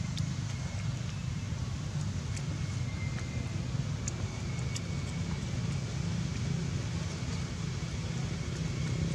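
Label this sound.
engine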